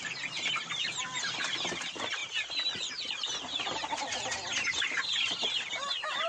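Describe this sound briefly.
A flock of young chickens calling as they feed: dense, overlapping high chirps and clucks.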